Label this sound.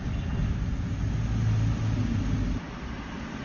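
scooter engine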